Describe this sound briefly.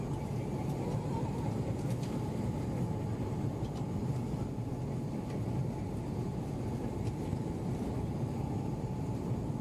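Steady cabin noise of a jet airliner in flight: the constant rush of engines and airflow heard from a window seat.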